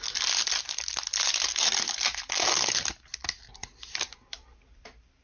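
Foil wrapper of a Donruss football card pack being torn open and crinkled in the hands, loudest about two and a half seconds in, then a few faint crinkles.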